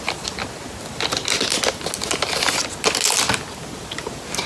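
Plastic blind-bag packaging crinkling as it is handled, in two short spells, the louder one about three seconds in.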